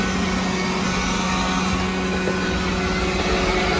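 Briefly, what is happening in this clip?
iHome AutoVac Eclipse robot vacuum running on a hardwood floor: a steady motor hum with a constant whirr of suction and brushes.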